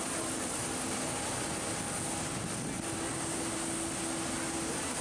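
Jet engines of a twin-engine widebody airliner rolling along a wet runway: a loud, steady rush of noise with a steady hum underneath and a thin high whine.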